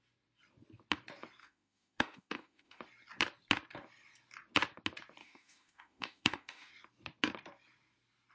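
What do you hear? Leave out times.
Hair being combed with a plastic vent comb and pressed with a flat iron.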